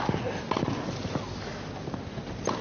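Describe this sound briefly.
A few sharp strikes of a tennis ball on rackets: a serve, a return and a volley.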